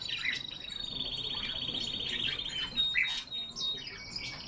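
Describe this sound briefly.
Several cage songbirds singing and chirping together. Clear whistled notes are held at a steady pitch, overlapping with quick chirps and calls.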